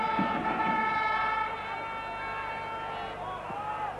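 Stadium crowd noise with a fan's horn sounding one long, steady note that fades out after about three and a half seconds.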